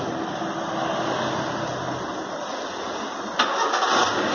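Maruti Suzuki WagonR's engine running, with the car hooked up to an HHO carbon-cleaning machine. It sets in with a steady hum, and about three and a half seconds in a sudden, louder rush of noise comes in.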